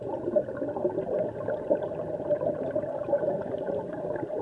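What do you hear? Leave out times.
Underwater sound in a swimming pool.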